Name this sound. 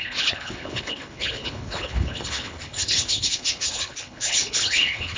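finch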